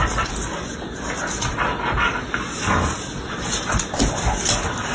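Two dogs play-wrestling, heard faintly: soft panting and scuffling, with a few light knocks.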